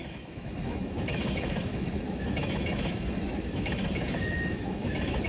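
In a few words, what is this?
freight train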